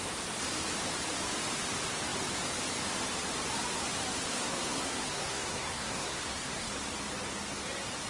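A large torrent of water from a staged flood effect pouring down and surging across a set floor, making a loud, steady rush of water that does not break.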